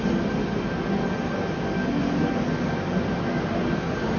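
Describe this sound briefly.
Tangara double-deck electric train running past along an underground station platform: a steady rumble of wheels and running gear, echoing off the station walls.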